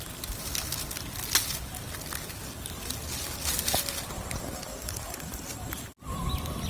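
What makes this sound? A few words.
ambience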